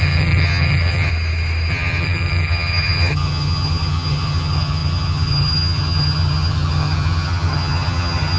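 Steady low engine drone with a thin high whine above it, shifting slightly about three seconds in.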